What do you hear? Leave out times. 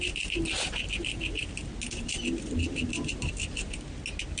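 Hex driver turning and seating the crankcase screws of a 1/5-scale Baja two-stroke engine by hand.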